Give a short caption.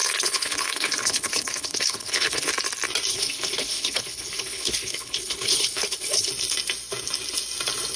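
Whole spices and curry leaves sizzling in hot oil in a stainless steel pressure-cooker pot, with many sharp pops and crackles from mustard seeds.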